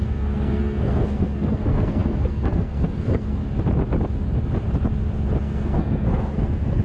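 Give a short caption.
Outboard motor running steadily at cruising speed while the boat moves through light chop, with wind noise on the microphone, rushing water and irregular slaps of waves against the hull.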